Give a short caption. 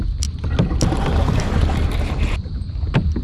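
Handling sounds in a fishing kayak on the water.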